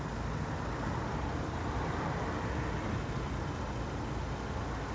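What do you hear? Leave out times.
Automatic car-wash gantry running empty: two tall vertical rotary brushes spinning with water spraying, over a steady mechanical hum.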